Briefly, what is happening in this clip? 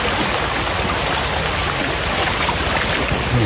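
Steady rush of fast-flowing stream water.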